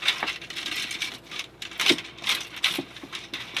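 Shower curtain being slid out along its curved ceiling track: fabric rustling and handling noise, with a few sharp clicks from the track.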